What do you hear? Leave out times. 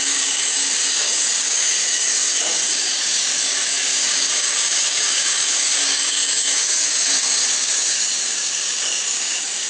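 Small 9099 remote-control helicopter flying.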